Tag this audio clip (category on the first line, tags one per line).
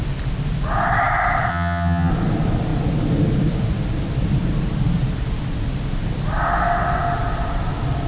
Soundscapes > Nature
data-to-sound
natural-soundscape
phenological-recording
modified-soundscape
field-recording